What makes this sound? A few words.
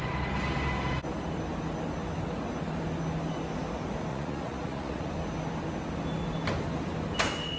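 metro train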